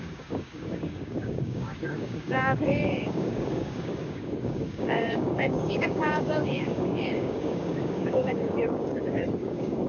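Wind blowing across the microphone in a steady low rush, with indistinct voices calling out now and then, most of them in the second half.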